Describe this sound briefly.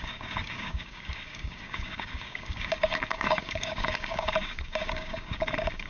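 Mountain bike rolling downhill over a rough dirt trail: irregular rattles, clicks and knocks from the bike, with tyre noise on the ground.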